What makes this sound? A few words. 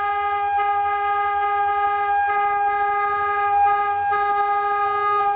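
train horn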